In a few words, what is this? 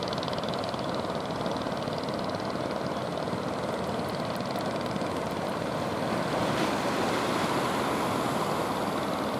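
boat engine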